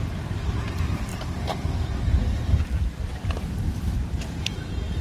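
Uneven low outdoor rumble with a few faint clicks. A thin, steady high tone comes in near the end.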